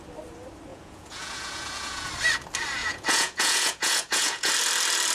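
Power drill driving a screw into a wooden 2x4. It starts with a steady whir about a second in, then runs in several short stop-start pulses of the trigger and ends on a longer run.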